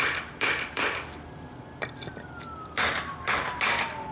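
A hammer strikes a wooden block laid on a brick paver about seven times, in uneven sharp knocks, tapping a slightly raised paver down into its bed. Behind the knocks, a faint siren wails, its pitch sliding slowly down.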